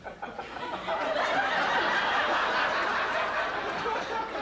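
A group of people laughing, swelling about a second in and carrying on steadily.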